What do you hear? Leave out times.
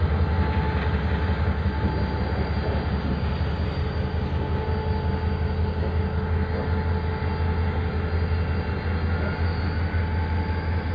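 Diesel-electric locomotive engine running with a deep, steady drone, with a faint steady whine above it, as it moves a short train slowly through a yard while shunting.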